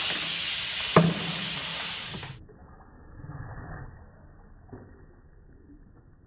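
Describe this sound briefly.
Six-person liferaft inflating.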